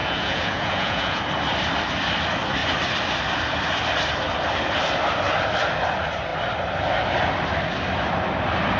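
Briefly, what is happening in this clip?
Gulfstream III business jet's twin Rolls-Royce Spey turbofans spooling up to takeoff power.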